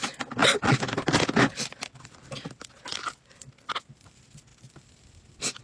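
Makeup being handled, with rustling and crackling as a palette and brush are picked up and moved. There is a dense burst of crackles from about a half to one and a half seconds in, then a few single clicks.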